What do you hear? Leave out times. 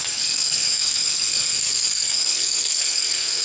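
Motorized Lego Technic material handler running: its small electric motors and motor-driven pneumatic compressor give a steady high whine over a buzzing rattle.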